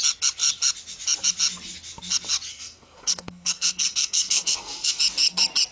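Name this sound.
budgie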